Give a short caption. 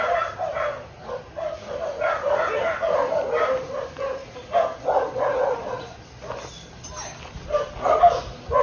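A dog barking repeatedly, in quick runs of short barks.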